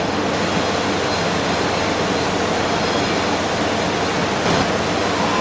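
Steady rushing outdoor noise, with a brief click about three-quarters of the way through.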